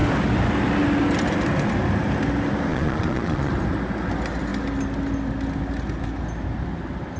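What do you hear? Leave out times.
Caterpillar backhoe loader's diesel engine running close by while it clears snow, a steady engine tone that fades as the machine moves off.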